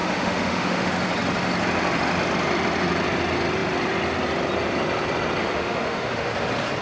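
A steady engine hum under an even wash of outdoor noise.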